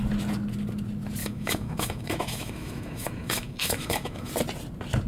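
Muse Tarot cards being shuffled and handled in the hands: soft, irregular card flicks and slaps, the sharpest about four seconds in.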